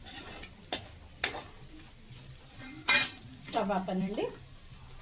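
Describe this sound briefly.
Steel spoon stirring and scraping a dry chicken fry around a metal kadai, with a light sizzle from the hot pan. Several sharp clinks and knocks of the spoon on the pan come through it.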